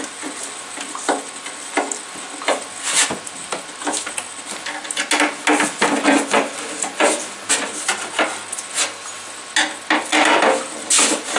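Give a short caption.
Screws being driven home with a screwdriver into the metal case of a Denon DN-D4000 twin CD player: irregular bursts of metallic clicking and scraping, with knocks from handling the case and quiet stretches between.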